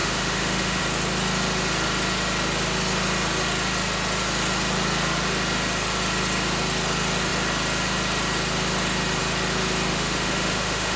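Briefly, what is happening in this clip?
Tractor engine running steadily.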